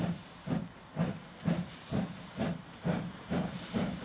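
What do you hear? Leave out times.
VR Hr1 'Ukko-Pekka' steam locomotive pulling away with its train.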